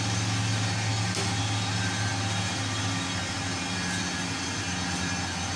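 Steady low machine hum with a faint click about one and a half seconds in.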